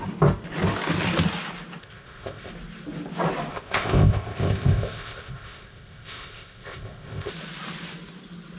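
Cardboard box flaps, brown packing paper and bubble wrap rustling and crinkling in several bursts as a new muffler is unpacked, with a few short knocks of cardboard.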